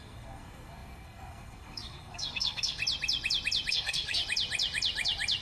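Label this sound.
cockatiel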